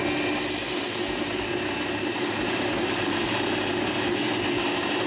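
Bajaj Master Chef 3.0 food processor's motor running steadily at speed, dry-mixing wheat flour with salt, ajwain and oil before any water goes in.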